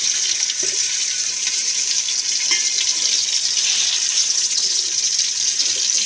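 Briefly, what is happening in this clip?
Onions frying in hot oil in an aluminium pot over a wood fire: a steady sizzle with many small pops and crackles.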